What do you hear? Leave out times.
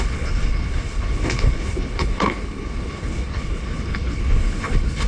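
Scattered light clicks and knocks of kitchenware being handled on a camping table.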